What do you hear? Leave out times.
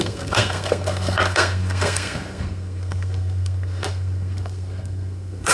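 Rigid plastic blister packaging of tool sets being handled: irregular crinkling and clicking of the plastic as the packs are gripped and turned.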